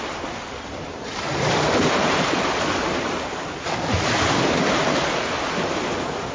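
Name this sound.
waves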